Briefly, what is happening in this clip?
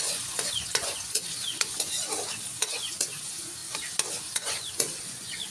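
Onion, garlic and tomato sizzling in hot oil in an aluminium wok, while a metal spatula stirs them, scraping and clicking against the pan many times.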